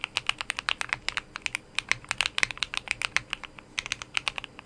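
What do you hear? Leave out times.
Typing on a Hello Again M0110 custom mechanical keyboard with lubed Akko Silver linear switches and tape and foam mods.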